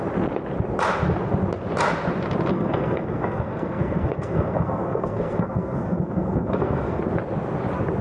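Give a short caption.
Fireworks going off all around as a continuous rumble of many overlapping bangs.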